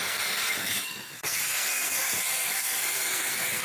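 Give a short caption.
Handheld circular saw cutting through weathered wooden bench planks in two long passes with a short break between them.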